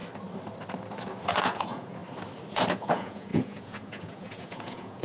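Plastic clips of a JBL Flip 3's fabric-covered grille snapping loose as it is pried off the speaker body. A cluster of sharp clicks comes about one and a half seconds in, more around three seconds, and a single one near the end.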